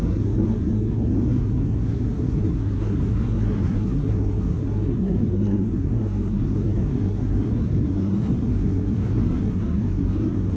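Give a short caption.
Yamaha Sniper 150's single-cylinder four-stroke engine running at high, near-constant speed under throttle, a steady drone.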